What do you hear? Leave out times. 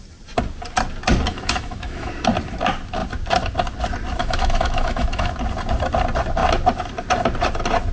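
Screwdriver turning the small metal screws of a Noctua AM4 mounting plate and risers into a motherboard: a dense run of light metal clicks and ticks.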